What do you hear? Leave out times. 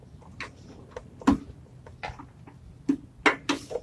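Scattered light clicks and knocks of hands and tools working on a truck's air-suspension height control (leveling) valve and its air-hose fittings.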